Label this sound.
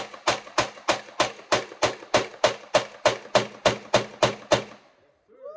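gunshot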